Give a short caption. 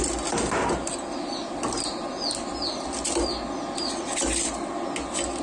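Irregular clicks and knocks of a freshly printed plastic part being pried loose and lifted off a 3D printer's bed, over a steady machine hum.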